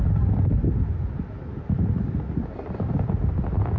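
Distant aerial fireworks going off in rapid succession, heard as a dense low rumble of overlapping booms.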